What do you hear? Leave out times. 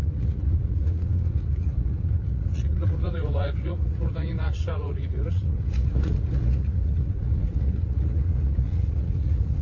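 Car driving slowly on a gravel dirt road, heard inside the cabin: a steady low rumble of tyres and engine with occasional small ticks.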